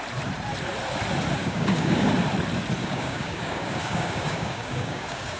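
Steady wash of gentle surf on a beach, with wind gusting on the microphone, strongest about two seconds in.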